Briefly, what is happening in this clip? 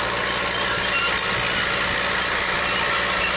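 Caterpillar 955H track loader's diesel engine running steadily as the crawler works through brush, with a steady high-pitched whine over the engine note.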